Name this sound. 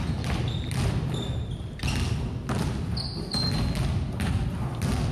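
basketball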